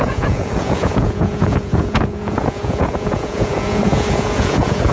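Heavy wind buffeting a phone microphone on a moving motorboat, with a faint steady engine hum beneath the gusts.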